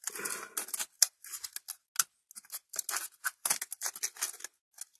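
Small clicks, taps and light scrapes from fiddling with a superglue bottle's nozzle and small model parts by hand: a brief rustle near the start, then an irregular run of sharp little clicks.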